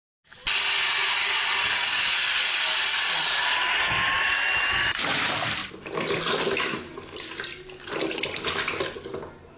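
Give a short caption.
Water splashing and sloshing as plastic toy vehicles are scrubbed by hand in a tub of soapy water, in edited stretches broken by two short cuts to silence.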